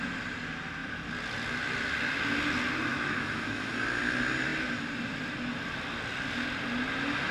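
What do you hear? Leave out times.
Small supermoto motorcycle engine heard from on board, its revs rising and falling again and again as the rider accelerates and backs off around a tight track.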